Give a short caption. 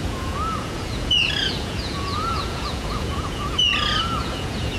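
Female Alexandrine parakeet begging for food from the male.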